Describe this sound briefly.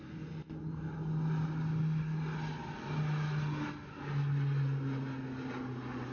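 Twin-engine turboprop plane taking off at full power, growing louder as it rolls past.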